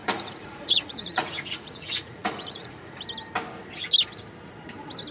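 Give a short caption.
Budgerigar chicks giving short, high, repeated begging chirps while an adult budgie feeds them in the nest box.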